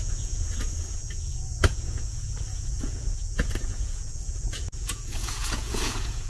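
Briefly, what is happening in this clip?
Rural outdoor ambience: a steady high buzz of insects, with scattered clicks, knocks and rustling.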